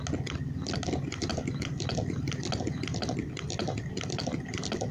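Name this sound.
Stirling engine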